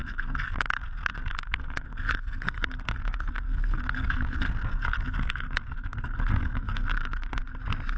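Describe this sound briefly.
Mountain bike rolling downhill over a rough gravel track: a steady rumble of tyres and vibration, with many small rattles and knocks from the bike.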